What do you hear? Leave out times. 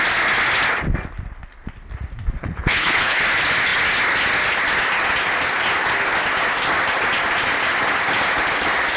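Audience applauding.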